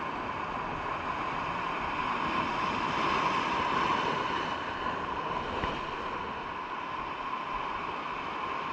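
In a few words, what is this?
sea waves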